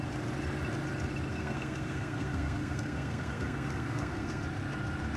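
Quad bike engines running in a steady drone, with a faint high whine above the low hum.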